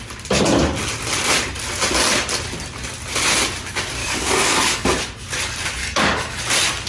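Clear plastic wrapping rustling and crinkling in irregular bursts as it is pulled off a black tonneau cover rail, with a few sharp knocks as the rail is handled, the loudest about half a second in.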